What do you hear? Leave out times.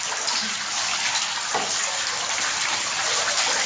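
Water dripping and showering down from a rock overhang onto the river surface: a steady hiss of many drops landing, with a few single louder drips.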